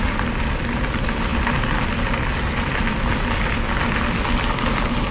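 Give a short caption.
Bicycle tyres rolling on a gravel trail: a steady crackling hiss of crunching gravel while riding at an even pace.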